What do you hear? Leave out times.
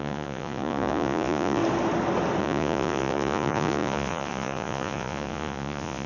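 Churning propeller wash and engine drone at the stern of a sportfishing yacht under way: a steady rush of water over a low hum.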